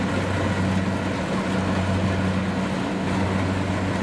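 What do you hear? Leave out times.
Kubota DC70 combine harvester running steadily while cutting rice: the diesel engine and threshing machinery make a continuous drone.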